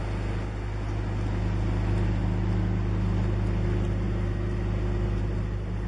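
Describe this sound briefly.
John Deere 410G backhoe loader's four-cylinder diesel engine running steadily, with a low, even drone.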